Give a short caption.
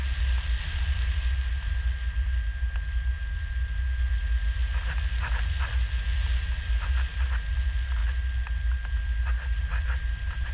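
Airflow buffeting the microphone of a camera mounted on a Radian Pro RC glider in flight.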